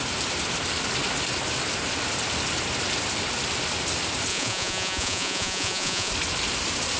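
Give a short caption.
Heavy rain with hail pouring down: a steady, dense hiss of falling drops and pellets.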